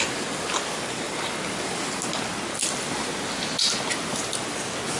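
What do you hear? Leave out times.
Close-up chewing of a mouthful of lemon ricotta pancake with fresh strawberries.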